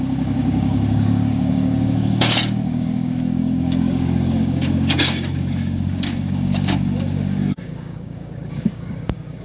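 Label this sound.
diesel locomotive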